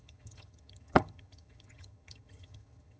Sound effects > Objects / House appliances
Kitchen cooking sound recorded in stereo. Food simmering while stirred with wooden spoon